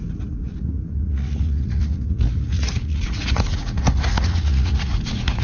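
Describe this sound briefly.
Paper instruction manual and warranty card being unfolded, folded and shuffled by hand.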